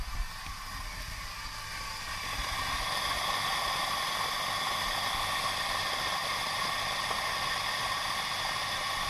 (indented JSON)
{
  "title": "Low Ml, Langwathby, Penrith, UK - Saddleback's Coffee Van Preparing a Coffee",
  "date": "2021-11-09 14:04:00",
  "description": "Making a coffee at Saddleback's Coffee Van. The clanging of metal cups, milk being steamed and the coffee machine.",
  "latitude": "54.70",
  "longitude": "-2.67",
  "altitude": "100",
  "timezone": "Europe/London"
}